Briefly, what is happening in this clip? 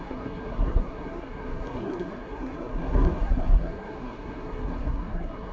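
Uneven low rumbling and buffeting on a phone microphone while a hand handles a heap of hailstones.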